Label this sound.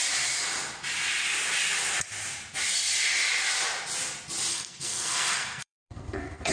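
machine collet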